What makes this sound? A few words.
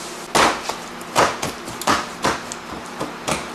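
dough pressing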